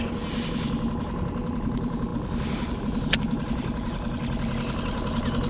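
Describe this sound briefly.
Small outboard motor idling steadily, with a couple of brief sharp clicks.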